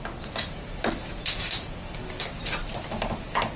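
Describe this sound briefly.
Makita cordless drill driving a self-tapping screw through a solar panel mounting foot into the panel's frame. A few light clicks come first.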